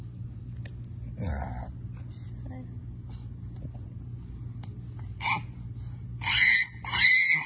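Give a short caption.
A steady low hum with faint sounds over it.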